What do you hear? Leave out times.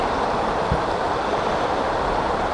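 Steady rushing of river water flowing past the inflatable boat.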